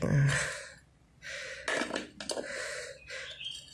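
A few sharp plastic clicks and knocks from hands working at the air-filter housing of a Dolmar 61 cc chainsaw, the loudest just before two seconds in, with soft breathing around them.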